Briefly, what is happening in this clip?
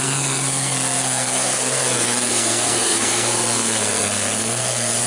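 International Harvester 1066 hot farm pulling tractor's turbocharged six-cylinder diesel running wide open under heavy load as it drags a weight-transfer sled.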